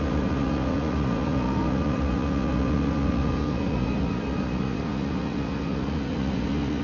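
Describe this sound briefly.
Airbus A319 flight deck in the climb after a full-power (TOGA) take-off.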